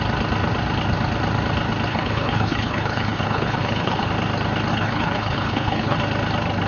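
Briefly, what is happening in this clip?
Small diesel engine running steadily, driving a New Process 435 four-speed transmission and NP231 chain-drive transfer case on a test stand.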